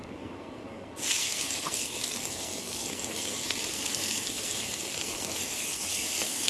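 Chopped onions dropped into hot oil in a frying pan start sizzling suddenly about a second in, then keep up a steady sizzle while being turned with a spatula.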